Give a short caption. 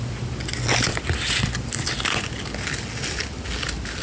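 Soft coloured clay being pushed and peeled out of a silicone mold and a clear plastic mold over a tray of slime: irregular sticky crackles, light clicks and tearing sounds.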